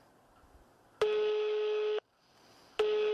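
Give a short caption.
Telephone ringback tone on an outgoing call.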